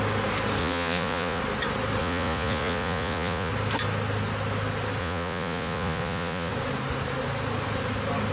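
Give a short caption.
A swarm of honeybees buzzing in a steady, dense drone close around the microphone: a disturbed swarm that has fallen on a person and is stinging.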